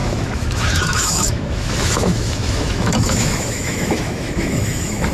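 Wind buffeting the microphone aboard a small boat on open water, with a few short handling knocks about two and three seconds in.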